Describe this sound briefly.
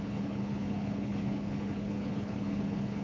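Steady low hum with a faint hiss underneath, unchanging throughout: background room tone with no distinct event.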